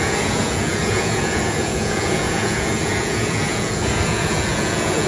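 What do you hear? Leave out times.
Handheld gas blowtorch hissing steadily as it flame-sears food on a grate over a charcoal grill, with the fat flaring up in the flame.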